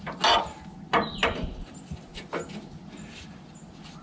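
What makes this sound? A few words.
wrench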